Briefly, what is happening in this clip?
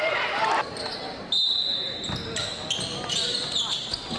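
Live audio of a basketball game in a gym: the ball bouncing on the hardwood court under the shouts and calls of spectators and players, with a reverberant hall sound.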